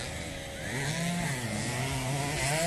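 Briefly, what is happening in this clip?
Several motocross dirt bike engines revving, the pitch rising and falling repeatedly as the riders work the throttle over the jumps.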